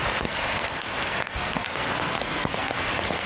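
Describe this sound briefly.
Heavy rain falling steadily on a road.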